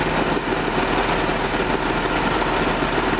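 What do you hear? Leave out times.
Helicopter engine and rotors running in steady flight, heard from inside the cabin as a loud, even drone with a few steady tones in it.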